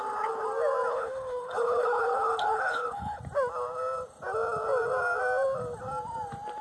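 A pack of American hunting hounds baying together while hunting, several voices overlapping in long rising and falling cries, with a brief break about four seconds in.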